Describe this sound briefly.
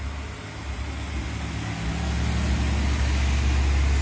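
Diesel cargo trucks labouring up a steep hill under load.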